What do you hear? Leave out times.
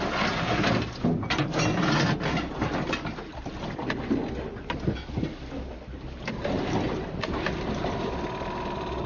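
Gear being rummaged and knocked about inside an aluminium dinghy: ropes, bags and life jackets are shifted with clattering knocks, along with wind on the microphone.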